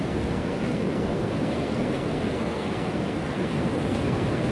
Swallow Cave, Lüdao Township - sound of the waves
Environmental sounds, sound of the waves
Zoom H2n MS +XY